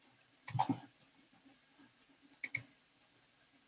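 Computer mouse clicking in near silence: a few clicks just under a second in, then a quick double click later on.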